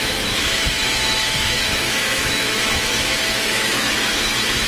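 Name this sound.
vacuum cleaner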